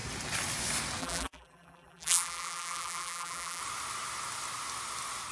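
Garden hose spraying water: a splashing wash of water at first, then, after a short break, a steady hissing spray that starts with a brief loud splash and stops just before the end.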